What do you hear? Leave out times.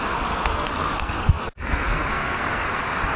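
Tall waterfall plunging onto rocks: a steady, even rush of falling water.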